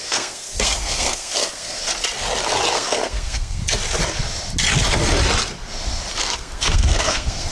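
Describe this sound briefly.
Shovel scraping and crunching through wet concrete mix in a wheelbarrow, stroke after stroke, as the concrete is mixed.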